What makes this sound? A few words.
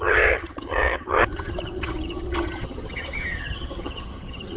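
frog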